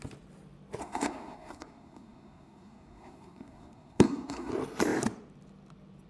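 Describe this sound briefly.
A cardboard shipping box being opened: a box cutter slitting the packing tape, tearing sounds as the flaps are pulled open, and plastic air-cushion packaging crinkling. The sounds come in short scattered bursts.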